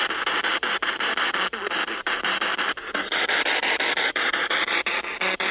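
Spirit box sweeping through radio frequencies: a loud hiss of static chopped into rapid clicks, several a second. In the second half a faint wavering tone rises and falls through it as the sweep catches a signal.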